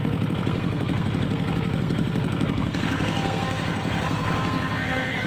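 Dongfeng diesel engine driving a circular saw bench, running with a steady rhythmic chug while the blade spins free. About three seconds in, the blade starts cutting a gempol-wood board and a higher, hissing cutting whine joins over the engine.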